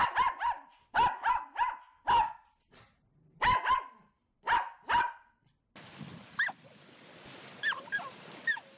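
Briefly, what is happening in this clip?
Dogs barking in a run of short clips. First come quick groups of two or three sharp barks.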